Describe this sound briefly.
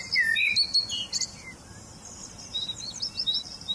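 Small songbirds chirping and singing.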